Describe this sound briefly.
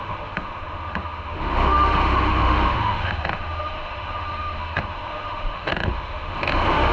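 Motorcycle riding in traffic.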